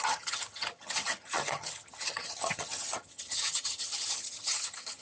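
Irregular rustling, crinkling and light tapping of cardboard, paper and a plastic wrapper being handled, as a phone charger in its plastic bag is lifted out of its box.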